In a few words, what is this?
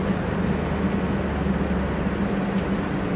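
excavator engine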